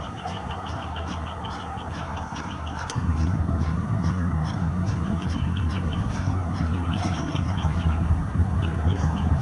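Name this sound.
bird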